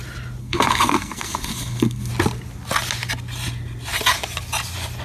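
Packaging crinkling and rustling as a user guide and a small plastic solar charge controller are handled, with several sharp clicks and taps, over a faint steady low hum.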